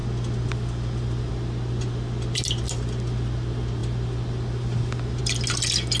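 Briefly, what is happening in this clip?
Fragrance oil poured from a glass bottle into melted candle wax in a metal pouring pitcher.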